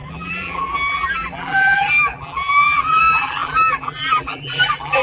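Three white domestic geese honking repeatedly, several calls overlapping. They are guard geese sounding off at a person they have noticed. The calls break off suddenly near the end.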